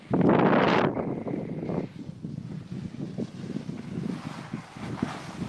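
Wind rushing over the microphone of a handheld camera during a ski descent, loudest in a burst about half a second in that lasts under a second, then settling into a steadier, lower rush.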